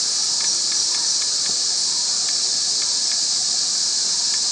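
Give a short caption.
Steady high-pitched insect chorus, with a few faint scattered ticks.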